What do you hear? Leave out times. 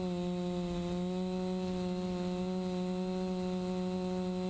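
Quadcopter's four brushless motors (DJI 920KV) and propellers whining steadily in flight, heard close from the onboard camera.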